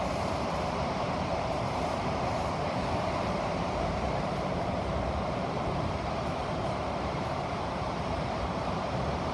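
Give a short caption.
Cabin noise of an SMRT CT251 metro train running in a tunnel: a steady rumble and rush of wheels on rail with a strong mid-pitched hum, holding an even level.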